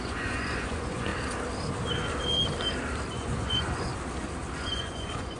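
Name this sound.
nature ambience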